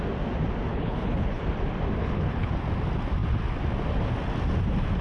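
Wind buffeting the microphone while riding a bicycle: a steady, fluttering rush, heaviest in the low end.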